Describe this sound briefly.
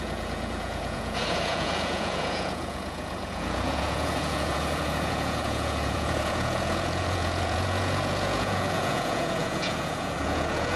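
Massey Ferguson 260 tractor's diesel engine running hard under load, its level swelling and easing repeatedly as it strains to pull a loaded trailer while its rear wheels are dug into soft soil.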